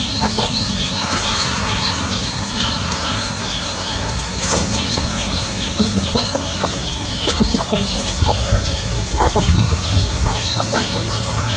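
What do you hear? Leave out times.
Chicks peeping continually in quick high notes, with a chicken clucking low now and then among them.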